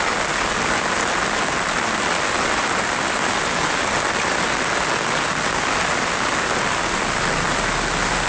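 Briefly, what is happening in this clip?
Steady rain falling on a wet, water-covered paved road: an even, unbroken hiss.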